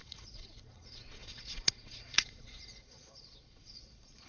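Two sharp clicks about half a second apart, over faint bird chirps outdoors.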